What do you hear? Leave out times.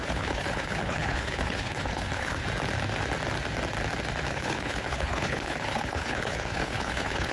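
Rain falling steadily on a lake's surface: an even hiss of countless drops hitting the water.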